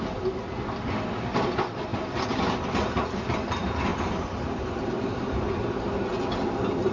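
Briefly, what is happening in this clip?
Blackpool electric tram running on its rails: a steady rumble.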